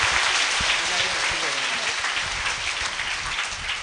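Audience applauding, the clapping fading away over the few seconds, with faint voices beneath it.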